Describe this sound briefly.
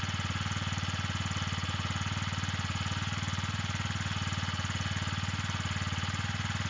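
Minsk X250's air-cooled single-cylinder engine idling steadily. At nearly 700 km of break-in it runs smoother and freer, with a nicer sound.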